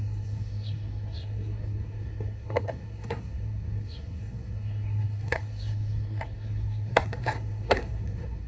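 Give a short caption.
Scattered sharp metallic clinks of hitch parts being handled.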